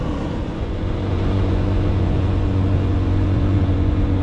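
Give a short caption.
Honda CB190 motorcycle's single-cylinder engine running steadily at cruising speed, heard from the rider's seat.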